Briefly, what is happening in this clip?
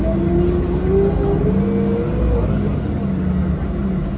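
Mercedes-Benz O500LE city bus accelerating, heard from inside the passenger cabin.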